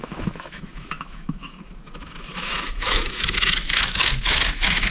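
Small kitchen knife cutting through a melon's rind and flesh, faint at first, then quick repeated sawing strokes from about halfway in.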